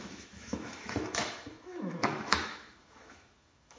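Handling noise from a gold parable box as its lid is lifted off and a felt cloth is drawn out: scraping and rubbing with several sharp knocks, the loudest two coming a little past the middle.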